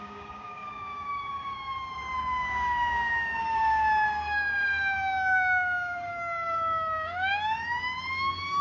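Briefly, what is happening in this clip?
Chicago Fire Department ambulance going by with its siren on a slow wail.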